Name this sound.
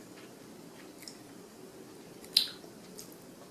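chopsticks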